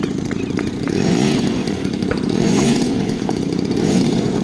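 Radio-controlled model airplane's engine and propeller running hard, its pitch swelling and falling back three times as the throttle is worked.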